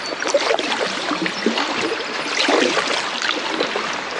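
River water trickling and splashing around an inflatable packraft, with irregular splashes from paddle strokes.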